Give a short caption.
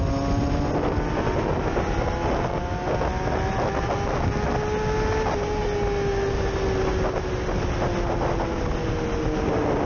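Yamaha R6 inline-four sport bike engine heard from on board while riding.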